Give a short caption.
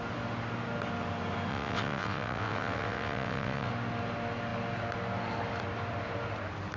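Steady drone of a running engine, with a few sharp clicks from the helmet and its intercom mount being handled.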